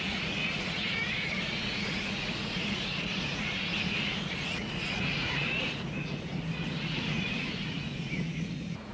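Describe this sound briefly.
A roosting colony of flying foxes shrieking, many high calls overlapping into a constant din: agitated alarm calls to warn off intruders passing below.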